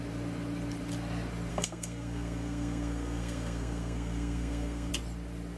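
A steady low mechanical hum, like a running fan or motor, with a few short faint clicks over it, about one and a half seconds in and again about four and a half seconds in.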